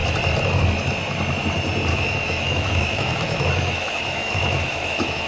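Electrolux electric hand mixer running steadily with its beaters in thick carrot cake batter in a glass bowl: a constant high motor whine over a lower, uneven churning drone.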